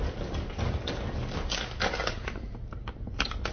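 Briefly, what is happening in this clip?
Plastic grocery packaging and bags rustling and crinkling in short, irregular bursts as items are handled and pulled out.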